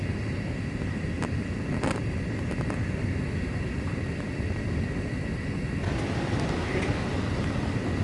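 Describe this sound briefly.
Wire-insulation extruder running with an open gas burner flame heating its head.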